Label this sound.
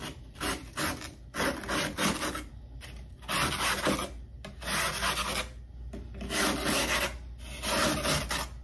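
freezer frost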